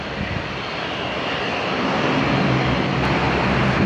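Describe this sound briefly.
De Havilland Canada Dash 8-400 turboprop running as it taxis.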